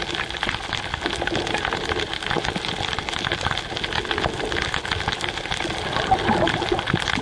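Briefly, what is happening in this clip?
Underwater coral-reef crackle: a dense, steady run of many small irregular clicks, typical of snapping shrimp.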